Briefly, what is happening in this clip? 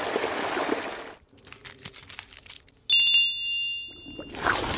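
Several short bursts of rustling, scratchy noise as a fluffy plush toy is handled.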